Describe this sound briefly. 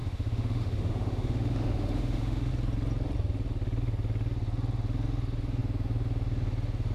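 Motorcycle engine running steadily at a low, even pitch while the bike is ridden along a rough dirt track.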